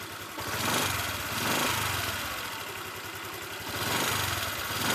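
Honda Vario 150 scooter's single-cylinder engine running and revved up twice with the throttle. It makes a rough 'ngerr' whirr with small rapid 'ngelicik' ticking from the middle of the engine. The mechanic thinks this roughness is likely wear from heavy, hot use.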